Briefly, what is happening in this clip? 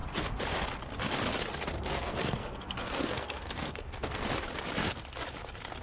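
Plastic snack bags crinkling and rustling as they are handled and pushed onto the shelves of a small wooden food-pantry cabinet.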